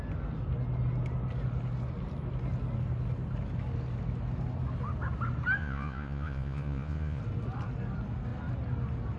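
Steady low outdoor rumble with a brief flurry of short, high calls or cries about five and a half seconds in, one of them sharper and louder than the rest.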